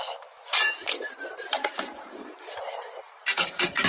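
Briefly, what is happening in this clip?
Rapid metallic clicking and clinking in several short bursts, from steel tyre-changing tools being handled and set down on a metal mat.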